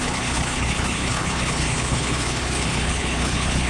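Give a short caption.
Woodland Mills HM130 portable bandsaw mill's gasoline engine idling steadily.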